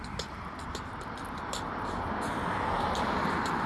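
A car passing on the road, its noise swelling steadily louder over a few seconds.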